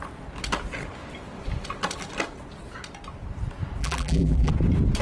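Keeshond dogs playing with toys on grass: scattered light clicks and rustles, then a louder, rough low sound lasting about a second near the end.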